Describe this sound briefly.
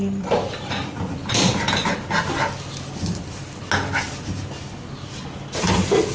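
Plastic ladle and spatula scraping and knocking against a non-stick frying pan while a paratha cooks.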